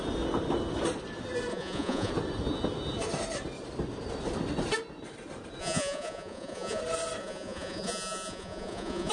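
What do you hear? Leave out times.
Railroad tank cars rolling slowly past: steel wheels rumbling and clacking over rail joints.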